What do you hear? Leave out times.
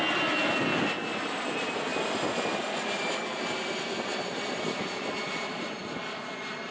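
Airbus A319-112's CFM56 turbofan engines at climb power as the jet passes overhead and away: a jet roar with a high whine that slides slowly down in pitch.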